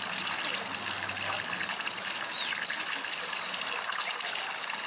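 Marina ambience: water trickling and lapping around the hulls, with scattered small ticks and a few short bird chirps. A low steady hum stops about one and a half seconds in.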